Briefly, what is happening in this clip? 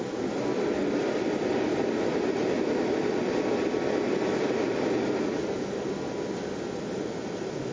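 Cheap, horribly noisy stock cooling fan of a Rigol DP832 bench power supply running during start-up, a steady rush of air with a faint whine.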